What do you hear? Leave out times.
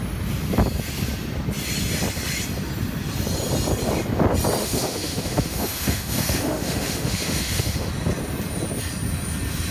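Double-stack intermodal well cars of a freight train rolling past close by: a steady rumble of steel wheels on rail, with thin high wheel squeals that come and go and a few sharp knocks.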